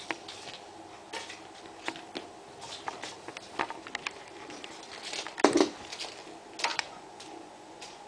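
Kittens' paws and claws tapping and skittering on a wooden floor in irregular light clicks, with one louder thump about five and a half seconds in.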